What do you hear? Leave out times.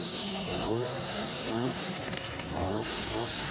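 Gas string trimmer engine running and being throttled up and down over and over as it cuts.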